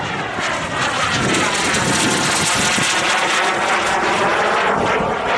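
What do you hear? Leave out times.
JetCat P200SX model turbine engine of a large scale-model Eurofighter jet flying past.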